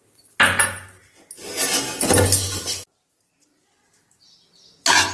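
A steel spoon scraping and clinking against the inside of an aluminium pressure cooker as a carrot stir-fry is stirred. The stirring stops suddenly about three seconds in and starts again about five seconds in.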